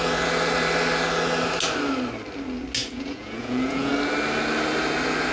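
A running 1000 W power inverter with a steady electric whir from its cooling fan. About one and a half seconds in there is a sharp click and the whir sinks in pitch; a second click follows about a second later, and the whir climbs back to its steady pitch.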